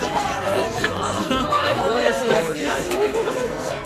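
Many voices talking and laughing over one another at once, with no single speaker standing out.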